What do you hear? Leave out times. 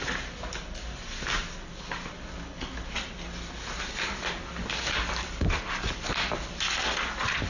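Scattered rustling and clicks of things being handled.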